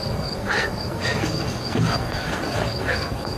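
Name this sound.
cricket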